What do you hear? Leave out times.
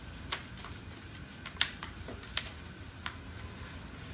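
Die-cut cardboard box blanks being handled and folded on a tabletop: scattered light clicks and taps of board against the table at irregular intervals, over a steady low hum.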